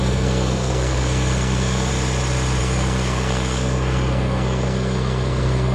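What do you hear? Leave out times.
John Deere stationary irrigation-pump engine running steadily at a constant speed.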